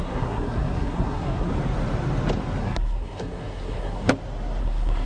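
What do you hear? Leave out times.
Steady road and engine rumble heard inside a moving car's cabin.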